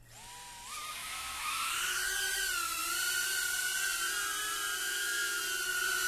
Tiny Hawk 2 short flight
Timestamp YMD : 20220130
Recording equipment : Zoom H5 stock capsule mic
Description of the sound : TinyHawk 2 micro quadcopter flying, microphone set at waist level and I'm flying infront of it, more or less hovering.
Recorded indoor.
Hope you enjoy :)
quad, fpv, indoor, micro, drone, micro-quad